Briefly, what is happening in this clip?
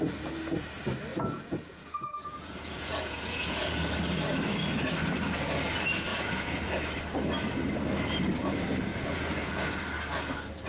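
Steam locomotive at a heritage railway station.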